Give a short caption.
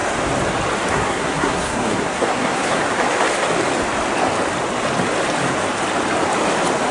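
Steady wash of sea waves on a rocky shore, mixed with wind.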